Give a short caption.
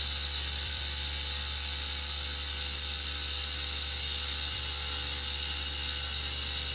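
A 5-axis CNC router's 12 kW water-cooled spindle running steadily, a high whine with many steady tones over the hiss of the tool cutting granite under a coolant water spray.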